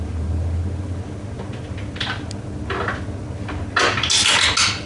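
Dishes and utensils knocking and clattering while the kitchen is tidied: a couple of light knocks, then a loud burst of clatter about four seconds in.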